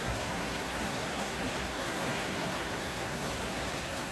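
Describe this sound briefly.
Steady rain falling, an even hiss that holds at the same level throughout.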